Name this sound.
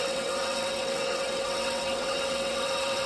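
CNC router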